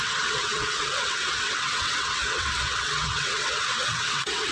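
Steady hiss of recording background noise with faint low rumbling: room tone, no distinct sound.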